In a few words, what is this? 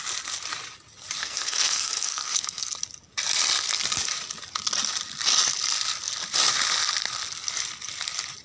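footsteps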